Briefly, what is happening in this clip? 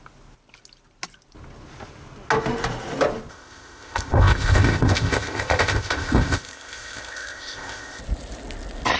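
Two dogs, a large dog and a small terrier, play-fighting in the snow, giving a run of short dog vocalisations.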